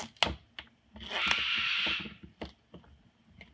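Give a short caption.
Moluccan cockatoo chewing and shredding a butternut squash with its beak: irregular sharp crunches and cracks.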